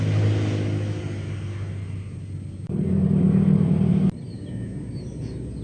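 Low, steady engine hum of a motor vehicle running nearby, changing abruptly about two and a half and four seconds in. Faint high chirps come in near the end.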